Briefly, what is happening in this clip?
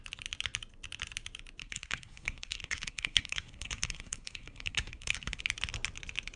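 Continuous typing on a Bakeneko65 mechanical keyboard with Lavender linear switches, a keycap sound comparison.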